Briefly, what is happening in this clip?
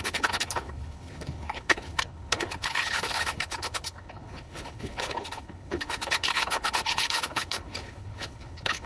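Ratchet wrench clicking in several quick runs while the bolts of a small engine's recoil starter housing are being unscrewed.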